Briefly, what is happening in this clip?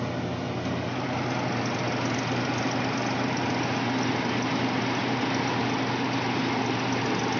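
Tractor-driven paddy thresher running steadily under load, the tractor engine's hum under the thresher's mechanical noise.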